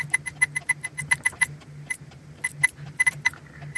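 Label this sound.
keypad buttons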